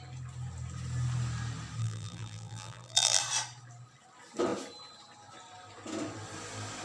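A metal ladle stirring in a wide pan of simmering fish stew in coconut milk, then a loud clatter about two and a half seconds in and a sharp knock a second and a half later, with a softer clatter near the end.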